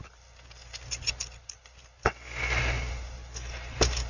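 Mostly near silence, with a few faint clicks and a sharper click a little past two seconds in, followed by about a second of faint whirring from a small electric screwdriver driving a screw into the laptop.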